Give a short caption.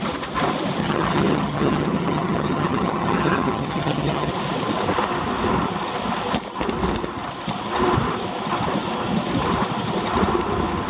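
Wind rumbling and buffeting over the microphone of a handlebar-mounted camera on a road bike at racing speed, mixed with tyre and road noise, in uneven surges.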